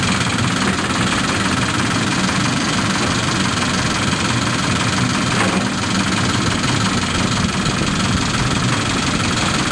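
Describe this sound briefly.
Miniature railway train running along the track, heard from an open passenger coach: the steam-outline locomotive's diesel engine running steadily under the constant running noise of the train in motion.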